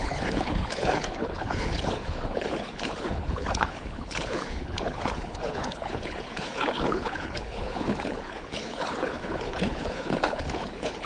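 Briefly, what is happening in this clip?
A double-bladed kayak paddle dipping and splashing in lake water, stroke after stroke, with water sloshing around an inflatable kayak. A low wind rumble on the microphone comes and goes.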